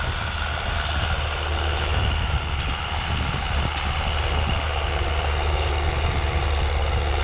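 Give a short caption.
Preet 6049 tractor's diesel engine running steadily under load while it pulls a harrow through soil. It grows gradually louder as it comes closer.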